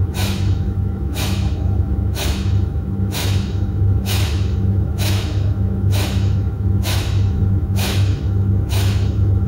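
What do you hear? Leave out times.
Kapalabhati breathing.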